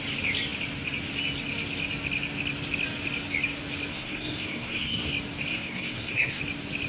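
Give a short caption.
Insects and crickets calling steadily, a high even drone over a fast chirping pulse, with a bird giving a few short falling calls now and then.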